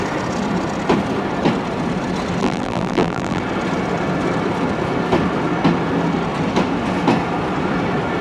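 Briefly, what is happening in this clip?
Passenger train coaches rolling slowly past at close range as the train pulls out of the station.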